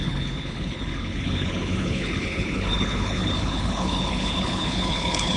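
Children's battery-powered ride-on toy car driving on asphalt: a steady whine from its electric drive motors and gears over the rumble of its plastic wheels, getting a little louder near the end as it comes closer.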